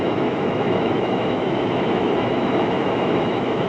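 Steady jet aircraft noise as heard inside the cockpit: an even rushing hum with a faint, steady high whine.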